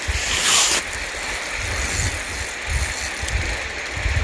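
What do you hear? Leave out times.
Wind buffeting the microphone in irregular low rumbles over the steady rush of the river.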